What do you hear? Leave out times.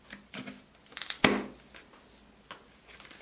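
Snap-on plastic lid of a wipes canister being pressed shut by hand: a few sharp plastic clicks and knocks.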